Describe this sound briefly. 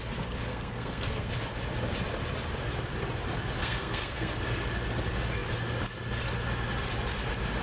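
CrossCountry Voyager diesel-electric train running through the station, its engines droning steadily.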